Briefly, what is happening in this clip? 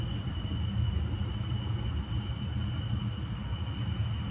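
Night insects calling: a steady high trill.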